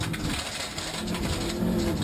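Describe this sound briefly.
Rally car at full stage pace on gravel, heard from inside the cabin: the engine revs climb and drop back again and again through gear changes and lifts, over a constant rattle and clatter from the gravel road surface and the car's stripped shell.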